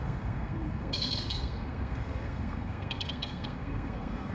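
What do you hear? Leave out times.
Birds calling outdoors.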